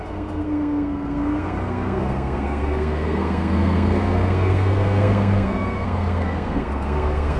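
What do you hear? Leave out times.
Leyland National Mk1 bus's Leyland 0.510 8.2-litre fixed-head turbodiesel driving along, heard from inside the bus, its revs climbing and dropping several times. A high whine rises and falls with the revs.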